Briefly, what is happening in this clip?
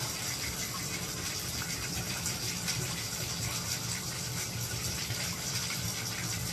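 Bathtub tap running steadily, water pouring from the spout into the tub, with a few faint clicks along the way.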